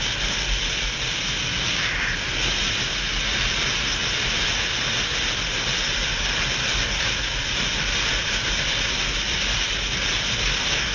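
Steady rush of wind and road noise on a motorcycle-mounted camera while riding at speed, with a low rumble from the motorcycle underneath. It cuts off abruptly near the end.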